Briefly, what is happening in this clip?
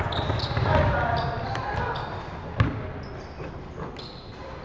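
A basketball bouncing on a hardwood court in a large, echoing sports hall, with players' voices calling out over it. The bounces are short, sharp thuds scattered through the play.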